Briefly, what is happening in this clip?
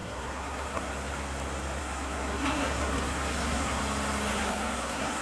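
Mitsubishi Delica D:5 minivan's engine working under load as it climbs a steep 45-degree ramp in four-wheel drive.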